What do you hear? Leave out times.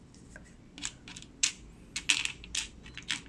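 Small Lego-compatible Sembo Block plastic bricks clicking and snapping as they are pressed together and handled. The clicks are sharp and irregular, some single and some in quick runs of several.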